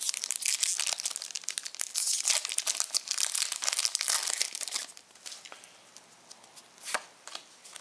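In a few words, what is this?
foil wrapper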